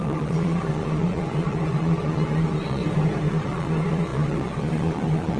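A steady low hum over a faint even hiss, without change or break.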